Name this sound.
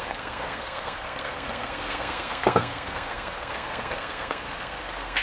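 charcoal fire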